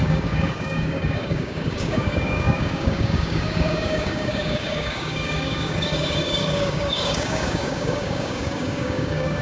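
A train running, a steady low rumble with sustained whining tones above it.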